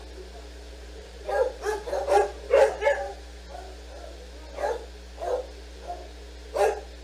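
Several senior dogs barking and woofing in short, excited calls: a quick cluster about one and a half seconds in, then single barks every second or so.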